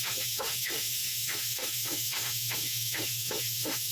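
Ground pork and cubes of beef blood sizzling in a metal wok while a wooden spoon stirs and scrapes through them, about three strokes a second.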